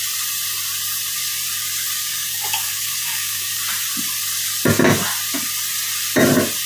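Steady sizzle of minced chicken chilli paste frying in a pan on a gas stove, with brief voice sounds about four and a half seconds in and again near the end.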